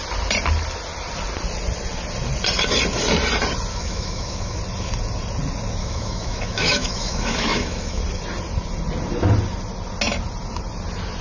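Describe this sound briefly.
Potato wedges and greens being stirred and turned in a clay cooking pot with a perforated skimmer ladle.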